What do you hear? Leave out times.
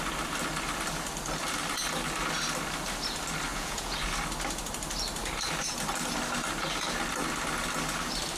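Scattered light clicks and rattles of bicycle parts and tools being handled during work on the bike.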